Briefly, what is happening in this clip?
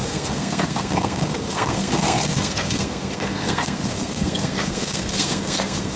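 Soft rustling and scratching of jute twine being worked over a rope with a crochet hook in single crochet.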